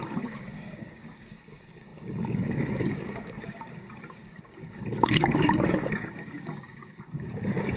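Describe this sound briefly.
Scuba diver breathing underwater through a regulator.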